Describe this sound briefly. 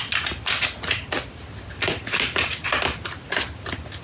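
Tarot deck being shuffled by hand.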